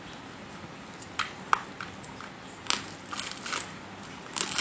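Small blade of a red pocket multi-tool knife picking and scraping at packing tape on a tape-wrapped parcel: a few short, faint crunches and scrapes, spaced unevenly.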